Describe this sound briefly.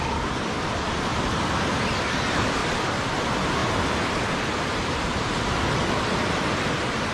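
Steady rushing noise of surf breaking on a beach.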